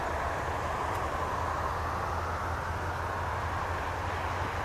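Airbus A319-132 airliner on final approach, its IAE V2500 jet engines heard from a distance as a steady, even rushing noise with a low hum underneath.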